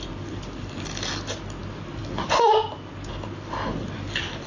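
Close-up eating sounds of a person biting into a cooked shrimp in its shell: small shell crackles and clicks, with one loud, short sucking sound about halfway through.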